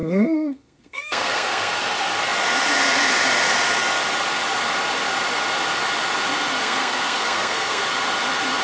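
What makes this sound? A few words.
hair dryer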